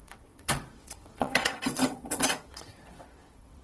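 Thin metal expansion-slot covers being pulled out of a Macintosh IIx case and handled: a few light metallic clinks and rattles, one about two-thirds of a second in and a busier run from about one and a half to two and a half seconds.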